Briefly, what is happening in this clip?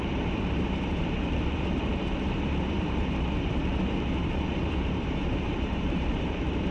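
Steady rumble of a car driving at road speed, its engine and tyre noise heard from inside the cabin.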